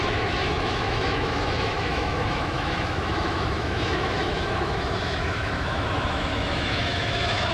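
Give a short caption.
Turbine engine of a Tomahawk Futura radio-controlled model jet whining in flight, its pitch sliding down and back up as it passes.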